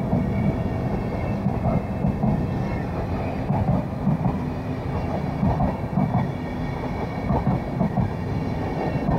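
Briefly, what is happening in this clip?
Passing train of Swiss SBB passenger coaches, wheels clicking over rail joints in quick groups of two to four as each bogie goes by, over a steady rolling rumble and a faint high whine.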